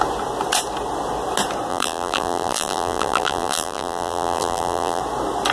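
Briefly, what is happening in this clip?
Irregular sharp clicks of a Phillips screwdriver loosening the memory-bay cover screw on a Dell Latitude D630, its metal tip clicking in the screw head against the laptop's metal base.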